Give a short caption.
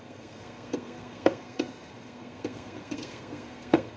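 Hands kneading soft bread-and-milk dough in a steel pot, the hands knocking and tapping irregularly against the metal. A faint steady hum runs underneath.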